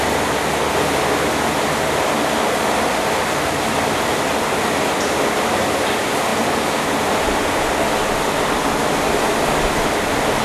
remscheid, eschbachtal: wasserwerk, gully - the city, the country & me: remscheid waterworks, gully
the city, the country & me: may 8, 2011